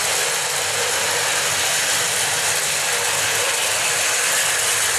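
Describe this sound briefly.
Several battery-powered Plarail toy trains running on plastic elevated track, their small motors and gearboxes making a steady mechanical whir.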